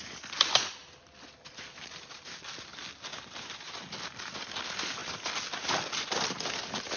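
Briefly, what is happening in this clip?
Footsteps crunching through thin snow over dry fallen leaves, a dense run of small crunches and rustles.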